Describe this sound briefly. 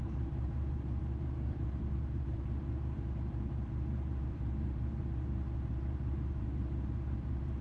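Steady low hum of a train standing at a station, heard from inside its carriage.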